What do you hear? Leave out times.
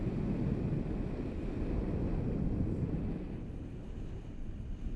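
Steady low rumble of wind buffeting a handheld action camera's microphone in paragliding flight.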